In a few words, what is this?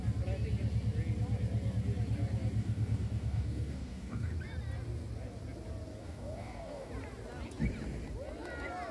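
crowd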